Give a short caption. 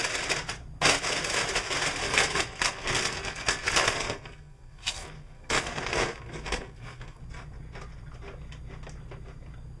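SunChips compostable chip bag of plant-based PLA plastic being crinkled and squeezed in the hands, a dense continuous crackling.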